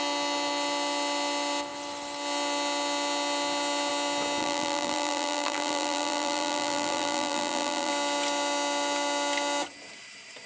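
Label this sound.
plasma cutter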